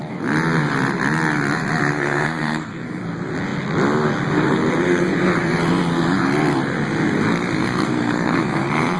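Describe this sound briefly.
Several motocross dirt bikes racing round a dirt track, among them a 2013 Suzuki RM-Z250 four-stroke. Engine pitch rises and falls repeatedly as the riders open the throttle, shift and back off, with several engines overlapping.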